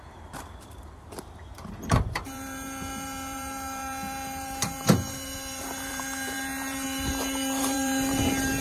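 A 1971 Dodge Dart's key-in-ignition warning buzzer sounding as one steady buzz for about seven seconds. It starts just after a knock from the driver's door opening and cuts off suddenly as a hand goes to the ignition key. A second knock comes partway through.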